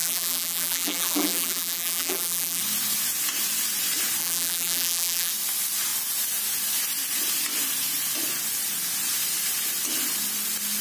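Raw chicken pieces and button mushrooms sizzling in hot oil in a wok. A spatula stirs them, with scattered scrapes and light knocks against the pan.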